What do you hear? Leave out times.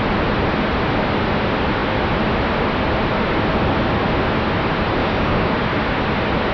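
Steady loud rush of wind over the onboard camera's microphone on a radio-controlled P-51 Mustang model in flight, mixed with its motor and propeller, with a faint steady hum underneath.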